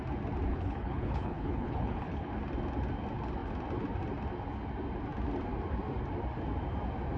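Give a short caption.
Running noise inside a JR East E217 series electric commuter train at speed: a steady rumble of wheels on rail.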